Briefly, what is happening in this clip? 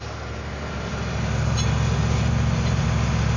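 Petrol engine of a Wood-Mizer LT15 portable bandsaw sawmill running at steady speed, starting suddenly. Its sound changes abruptly several times, with a high hiss coming and going.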